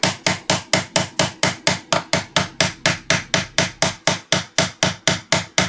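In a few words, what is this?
hammer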